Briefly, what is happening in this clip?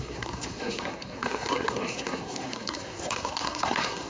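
A one-wall handball rally.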